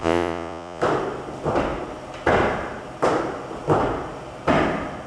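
Burpees done at full speed: hands and chest slapping onto a gym floor, feet landing and overhead hand claps. They make about eight sharp impacts a little under a second apart, each echoing briefly in a large room.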